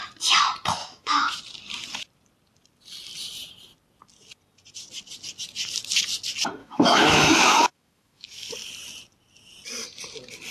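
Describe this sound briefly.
Pencil lead scratching on paper in short strokes as straight lines are drawn along a plastic ruler.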